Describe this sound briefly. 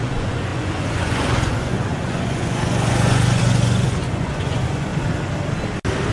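Busy city street traffic: motorbikes and cars running past one after another, each passing swell rising and fading.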